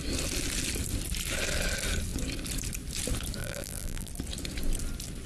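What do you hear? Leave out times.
Close-miked wet chewing and lip smacking of a person eating, with many sharp, wet mouth clicks.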